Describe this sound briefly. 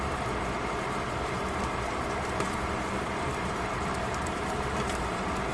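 Fish sizzling in a covered frying pan, a steady crackling hiss of spitting juices under the lid, with two sharp pops.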